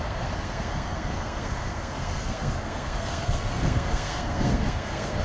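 Ehang Ghost quadcopter's propellers making a faint steady hum as it flies up at height, under wind buffeting the microphone with an uneven low rumble.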